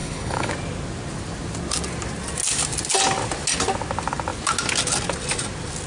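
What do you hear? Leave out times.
Scattered light metallic clicks and taps of engine parts or tools being handled.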